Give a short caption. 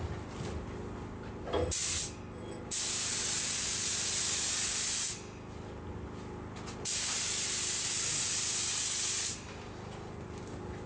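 Compressed-air spray gun spraying 2K acrylic single-stage paint for a light first guide coat: a loud hiss in about ten bursts, one per trigger pull and pass.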